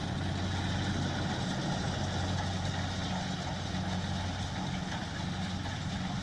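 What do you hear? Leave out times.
Kubota DC70 combine harvester's diesel engine running steadily under load while the machine cuts and threshes rice, a constant low hum with little change in level.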